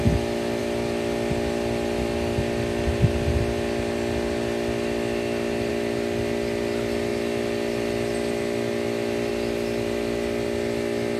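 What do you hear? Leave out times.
A steady hum made of several fixed pitches.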